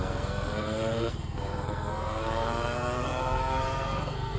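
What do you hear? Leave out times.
Small engine of a homemade four-wheel racing kart revving.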